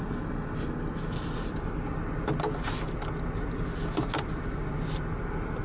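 Three pairs of sharp plastic clicks, press and release, from the interior-light buttons on the overhead console of a Mercedes-Benz CLS 350 (W219), over a steady low hum.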